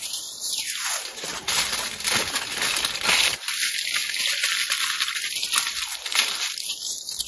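Irregular rustling and crinkling, a dense run of small crackles, as of something being handled.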